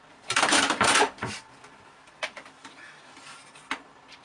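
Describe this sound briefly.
A cat's claws scrabbling against the side of a computer tower and the fabric of a curtain as it climbs.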